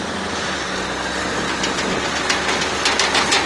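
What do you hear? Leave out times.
John Deere 4640 tractor's six-cylinder diesel engine running steadily at low speed while backing up a tub grinder, with scattered light clicks and rattles.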